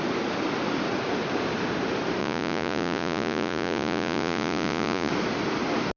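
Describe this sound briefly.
The River Tees in flood, a steady rushing of fast, churning water.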